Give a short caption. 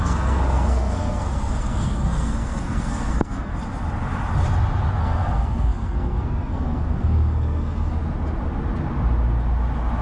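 Car cabin road noise while driving on a highway: a steady low rumble of tyres and engine.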